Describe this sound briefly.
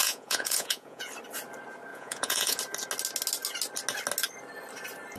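Metal spoon stirring a thick chili and soy seasoning sauce in a small ceramic bowl: a few separate clinks.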